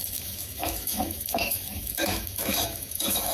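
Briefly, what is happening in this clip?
Metal spoon stirring and scraping jasmine rice in a stainless steel pot, with irregular clicks of the spoon against the pot, while the rice toasts in garlic butter with a light sizzle.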